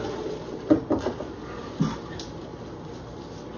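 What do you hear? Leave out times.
Chopped apple pieces tipped off a plastic cutting board into a crock pot.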